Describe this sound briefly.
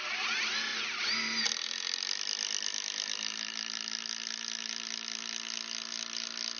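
Milwaukee M18 cordless impact driver driving a long structural screw through a wooden railing post into the deck frame.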